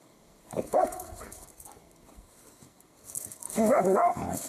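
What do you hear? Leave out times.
Young German shepherd barking at a billy goat in short bursts.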